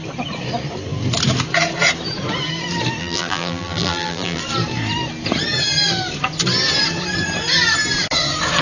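Chickens clucking: a run of short, arched calls, with a few sharp knocks in between.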